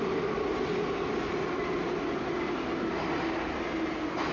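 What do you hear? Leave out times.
Ezh3/Em-508T metro train running, heard from inside the passenger car: a loud, steady rumble of wheels and running gear.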